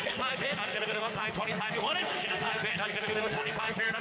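A man's voice calling bids in an auctioneer's rapid chant.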